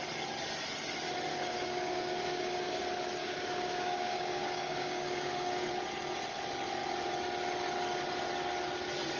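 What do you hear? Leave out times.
CNC router running and cutting sheet material, a steady whine with two held tones over a dense cutting noise.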